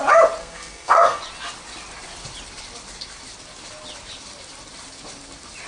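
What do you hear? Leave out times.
A dog barking.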